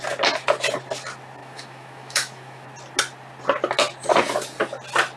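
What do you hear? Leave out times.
Trading cards being handled and sorted through by hand: scattered soft rustles, scrapes and small clicks in a few clusters, over a faint steady hum.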